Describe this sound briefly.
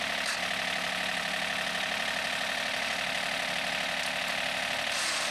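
John Deere 4300 compact tractor's three-cylinder diesel engine running steadily at low revs.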